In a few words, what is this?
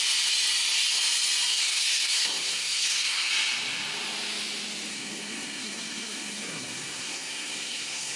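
plasma cutter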